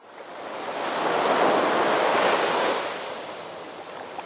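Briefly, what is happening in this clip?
Sea surf.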